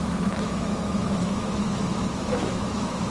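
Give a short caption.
Steady low hum of a restaurant room, like a ventilation or extractor fan.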